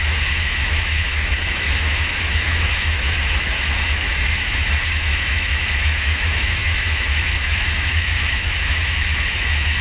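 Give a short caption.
Motorcycle riding at steady speed, heard from an onboard microphone: a steady rush of wind buffeting the microphone over the engine and tyre noise.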